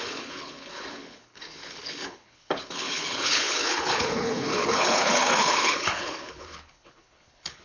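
Steel rule of a combination square scraping across a planed particle-board surface in dragging strokes while it is checked for high spots. The scraping is loudest in the middle, with a sharp click about two and a half seconds in, and dies away near the end.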